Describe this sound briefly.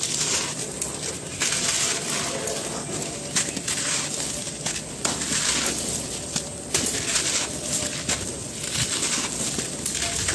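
Hands crushing chunks of dry red dirt and letting the crumbs pour onto the pile: a gritty, crispy crunching and trickling in repeated irregular bursts.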